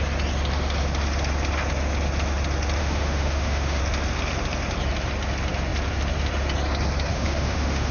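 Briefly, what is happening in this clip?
Tractor-driven thresher running steadily while threshing black gram plants: a constant low engine drone under a dense, even rush of noise from the threshing drum and blower.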